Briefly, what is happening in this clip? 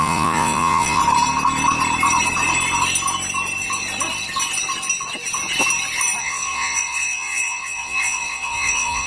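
Bells on festival-decorated bullocks jingling steadily as the animals are hurried along.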